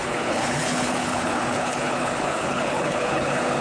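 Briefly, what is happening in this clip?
A two-stroke chainsaw cutting into a standing tree trunk.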